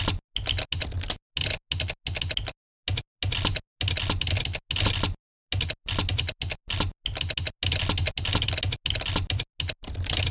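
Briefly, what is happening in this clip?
Fast typing on a computer keyboard.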